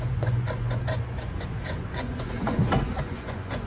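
Utility knife cutting a flap into the edge of a leather sole in short, even strokes, about four ticks a second. Scooters passing outside hum underneath, and there is a louder scrape about three seconds in.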